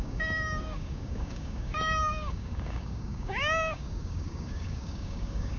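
A cream-and-white stray cat meowing three times, short calls about a second and a half apart, the last one rising and then falling in pitch, over a steady low rumble.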